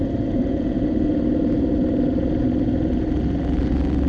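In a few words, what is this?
motorcycle engine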